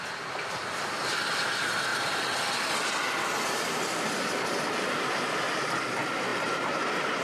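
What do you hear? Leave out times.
Small steam locomotives hauling passenger coaches past at close range, the wheels clacking over the rail joints.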